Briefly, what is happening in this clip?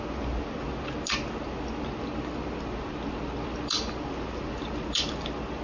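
Close-up eating sounds: three brief, sharp crisp clicks as fried fish is picked at and chewed by hand, over a quiet room.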